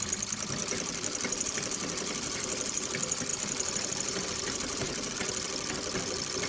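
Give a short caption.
1920s Pathé 9.5mm home-movie projector running, its film mechanism chattering rapidly and steadily, with three very short breaks.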